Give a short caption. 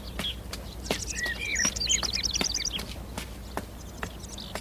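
Small birds chirping in quick repeated trills, over the footsteps of a person running.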